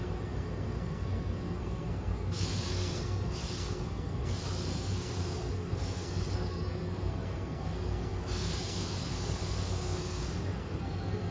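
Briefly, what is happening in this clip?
Hankyu electric train standing at the platform, its equipment giving a steady low hum, broken by several bursts of compressed-air hissing.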